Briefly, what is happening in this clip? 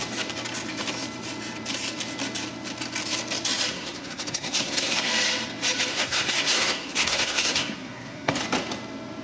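Pieces of polystyrene foam being handled and pulled apart.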